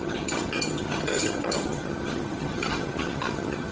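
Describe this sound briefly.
Metal chopsticks and spoons clinking and tapping against ceramic bowls and plates while eating, a string of irregular light clicks.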